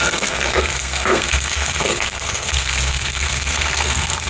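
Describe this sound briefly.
Garlic fried rice sizzling in a wok while a spatula turns and scrapes it, with sharp clacks of the spatula against the pan.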